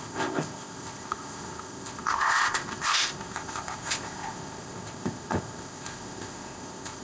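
A magazine slides into the grip of a Marushin AMT Automag gas-blowback airsoft pistol with a short scrape and clicks home with one sharp metallic snap. A couple of lighter knocks follow about two seconds later.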